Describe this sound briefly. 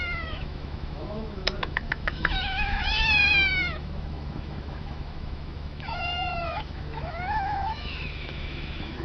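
Several 14-week-old kittens meowing in turn, about six meows with short pauses between.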